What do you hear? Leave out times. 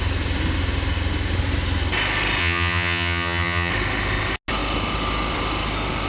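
Auto-rickshaw engine running as the rickshaw drives along the road, heard from inside with road and wind noise.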